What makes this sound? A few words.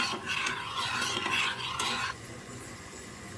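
spoon stirring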